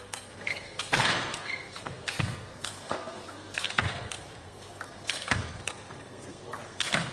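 Table tennis rally: the ball clicking off the rackets and table in quick, irregular succession, with heavier thuds of the players' footwork on the court floor.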